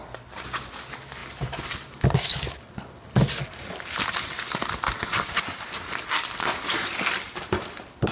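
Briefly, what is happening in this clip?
Packing tape being ripped off a taped cardboard shipping box as it is opened, with the cardboard flaps and packing paper rustling.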